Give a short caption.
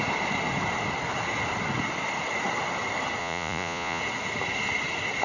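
Zillertal U class narrow-gauge steam locomotive standing at the platform, its steam hissing steadily with a constant high whistling note in it.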